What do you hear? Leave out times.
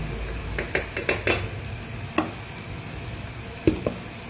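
Masala paste frying in oil in a non-stick wok, a steady sizzle, with steel spoons clinking against the pan several times as spices are tipped in.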